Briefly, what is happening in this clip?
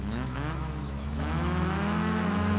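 Several stock four-cylinder demolition derby cars revving hard, their engine pitch repeatedly rising and falling, with tire spin as the heat gets under way.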